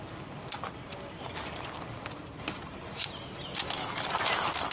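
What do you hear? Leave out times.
Tent pole sections clicking and clinking together as the poles of a Naturehike tent are handled and assembled: irregular sharp clicks.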